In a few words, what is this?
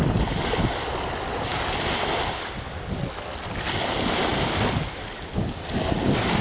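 ocean waves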